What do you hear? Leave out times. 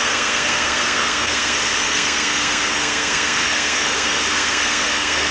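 Cummins diesel engine running steadily at low throttle in forward gear, heard up close in the engine room, turning the controllable-pitch propeller slowly.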